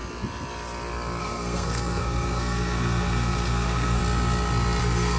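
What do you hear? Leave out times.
Bard wall-mounted heat pump running with a steady mechanical hum.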